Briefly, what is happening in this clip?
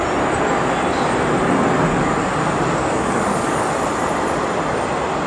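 Airbus A380-841's four Rolls-Royce Trent 900 turbofans at climb thrust after takeoff: a steady, deep jet rumble that slowly fades as the aircraft climbs away.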